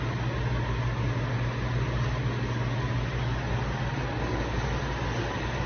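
A steady low mechanical hum with an even hiss over it.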